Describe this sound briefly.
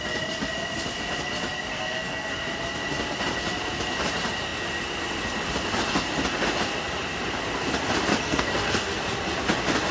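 Long Island Rail Road electric multiple-unit commuter train passing.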